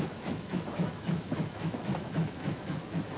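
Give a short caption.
Steam locomotive working hard, its exhaust chuffing in a quick, regular rhythm over a steady hiss of steam.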